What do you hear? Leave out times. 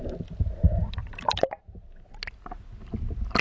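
Underwater noise picked up through an action camera's housing: low rumbling water movement and gurgling, broken by many irregular clicks and knocks.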